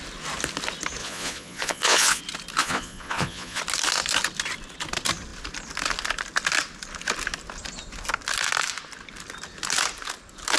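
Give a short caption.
Dry wood being broken and worked by hand: irregular crackling and snapping.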